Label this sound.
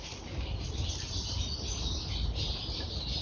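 rooster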